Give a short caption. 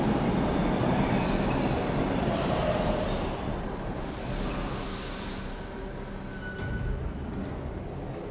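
A train pulling into a station: its rumble builds.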